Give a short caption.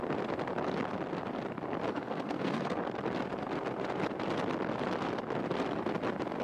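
Wind rushing over the microphone at speed, over the steady drone of a Honda Super Cub 110's single-cylinder engine held at full throttle.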